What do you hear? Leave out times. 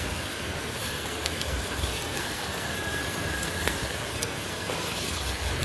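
Small electric WPL C24 RC off-road truck driving.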